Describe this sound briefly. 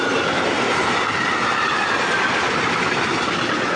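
Electric freight train of tank containers on flat wagons rolling past at speed: a steady rumble and rail clatter with a wavering high squeal from the wheels.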